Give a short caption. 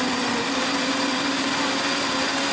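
Two high-speed countertop blenders running together, blending watermelon and mixed fruit into juice. One is already running.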